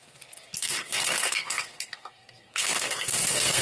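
Packaging rustling and crinkling as a product is handled and unwrapped, in two stretches: about a second in and again near the end.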